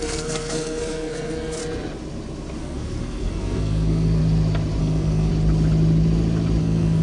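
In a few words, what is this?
car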